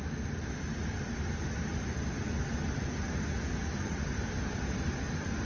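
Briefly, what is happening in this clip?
Steady jet aircraft noise with a thin high whine, gradually getting louder.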